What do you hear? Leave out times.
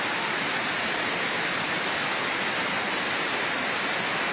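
Loud, steady rush of a flooding river's muddy torrent, an even wash of water noise that does not let up.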